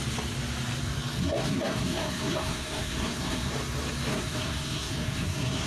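Tap water running into a sink full of soap suds with a steady hiss, while a soapy sponge is squeezed by hand. About a second in come four quick wet squelches, about three a second.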